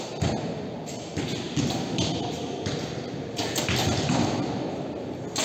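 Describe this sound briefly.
Recurve and compound bows being shot along a line: more than a dozen sharp snaps and thuds at irregular intervals, as bowstrings are released and arrows strike the target butts, echoing in a large hall.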